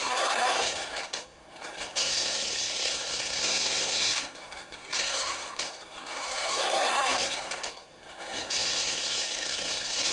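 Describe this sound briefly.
Clockwork tinplate toy tram running along its sheet-metal mountain-railway track: a steady rasping rattle of the wound-up motor and tin wheels on the tin rails. It swells and fades in repeating cycles.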